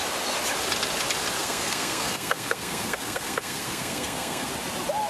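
Steady rushing water, an even hiss with no break, with a few brief faint high blips in the middle and a short rising-and-falling call near the end.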